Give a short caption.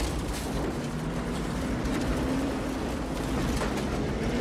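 Film soundtrack of a Jeep pickup truck being driven hard over rough ground amid dense storm noise and a heavy low rumble, with a steady low drone underneath.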